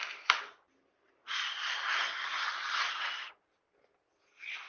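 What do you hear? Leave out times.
Printed cardboard sleeve being slid off a black cardboard box: several long scraping slides of card against card, with taps and knocks as the box is handled.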